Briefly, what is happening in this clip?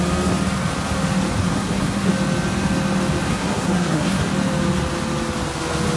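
Mud Buddy HDR 40 EFI surface-drive mud motor running at speed on a boat, with a steady engine note over a rushing hiss.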